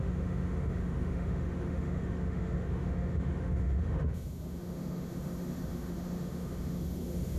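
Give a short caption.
Tractor engine running steadily.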